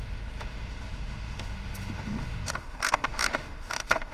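Small clicks and scrapes of battery cable lugs and terminal hardware being handled as positive cables are reconnected to a battery. The clicks come in a loose run starting about three seconds in, over a faint low steady rumble.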